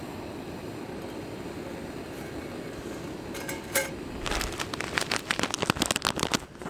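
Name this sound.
packaging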